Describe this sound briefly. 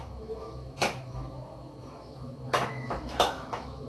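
Cooked rice being pressed down by hand into a stainless steel bowl around a metal mould, with several sharp taps and clicks of metal on metal.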